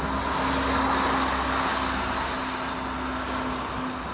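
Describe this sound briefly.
Diesel passenger trains running on the track.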